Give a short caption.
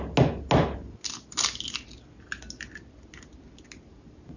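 Food-preparation sounds.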